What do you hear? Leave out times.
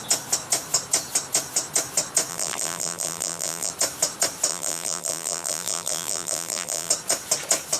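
Rob Roy vertical model steam engine running steadily on compressed air.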